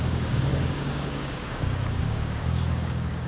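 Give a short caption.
A Mazda3 sedan's engine running as the car pulls forward along the street.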